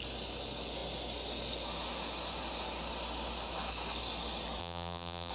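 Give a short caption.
Aerosol carburetor cleaner sprayed through a red extension straw into a carburetor body to flush out dirt.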